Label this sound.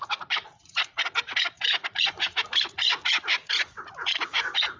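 chukar partridge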